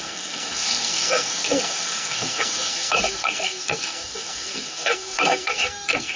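Food frying in a wok with a high sizzle, then a metal spatula clanking and scraping against the wok over and over as the noodles are stirred.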